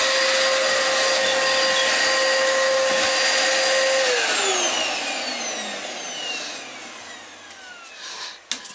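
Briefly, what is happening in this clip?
Hoover Sprint Quickvac upright vacuum running with a steady whine while pushed across a bench, its hose connected to the floor nozzle.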